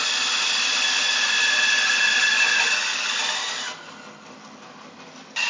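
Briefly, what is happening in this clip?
Bandsaw with a 1/4-inch 3 TPI blade cutting a curve through a thick laminated blank of sapele, maple and birch ply. The cut comes in three stretches, each with a higher whine while the blade is in the wood, and the machine runs lighter in between.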